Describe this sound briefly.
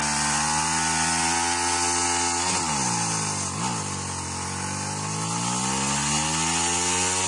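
Yamaha R15 V3's 155 cc single-cylinder engine held at high revs in a full-throttle burnout, the rear tyre spinning in sand.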